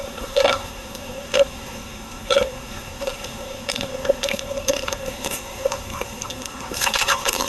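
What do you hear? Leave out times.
Small green lemons dropped into a clear plastic jar: a run of sharp knocks and clatters in two clusters, with an earlier stretch of rustling hiss.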